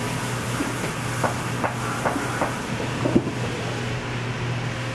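Steady workshop hum and hiss, with a few light, evenly spaced clicks from hand tools working a tacked leather boot upper on the last.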